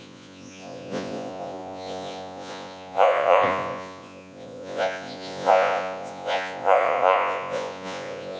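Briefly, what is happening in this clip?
Short, loud yelping animal calls.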